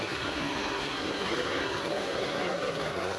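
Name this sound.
motorcycle engine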